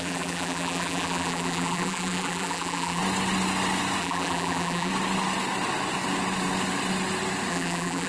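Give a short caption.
Riding lawn tractor towing an engine-powered leaf-vacuum cart, running steadily: a constant engine hum under a broad rushing noise, growing louder as the machine comes close.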